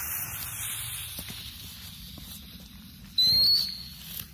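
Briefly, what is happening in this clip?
Small whistling fireworks failing to go off properly.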